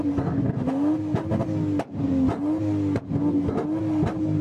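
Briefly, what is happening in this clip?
Car engine held at high revs with the pitch bobbing slightly, its exhaust popping and cracking as it shoots flames.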